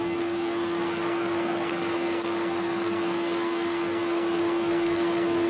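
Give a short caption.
Numatic Henry canister vacuum cleaner running steadily with a strong motor hum and rushing suction through the hose nozzle as it picks up crushed crisps from carpet.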